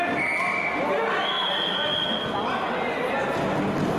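Many voices of spectators and coaches shouting and calling over one another in a large hall during a wrestling bout. Two long, high, steady tones sound in the first half.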